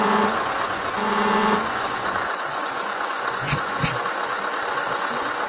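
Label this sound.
truck horn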